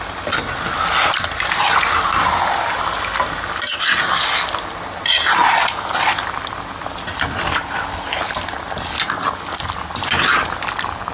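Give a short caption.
Chicken curry sizzling hard as it fries in a hot pan.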